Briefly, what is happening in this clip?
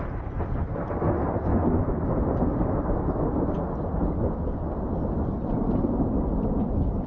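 Hailstorm: hail pelting down in a loud, steady, dense roar, with scattered sharp ticks of single stones striking.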